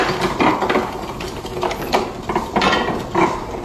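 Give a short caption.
Old platen letterpress running, its moving parts clacking and clicking in a repeating cycle, often two clacks close together.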